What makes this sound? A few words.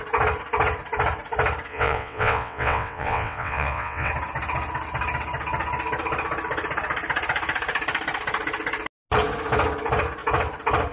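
tractor engine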